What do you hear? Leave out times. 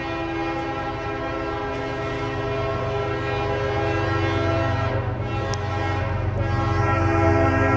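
CSX diesel freight locomotive's air horn blowing a series of long blasts with short gaps, growing louder as the train approaches. A low rumble from the passing train sits beneath it.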